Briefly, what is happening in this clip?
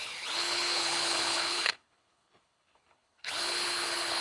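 Cordless drill boring countersunk pilot holes into a red cedar railing top.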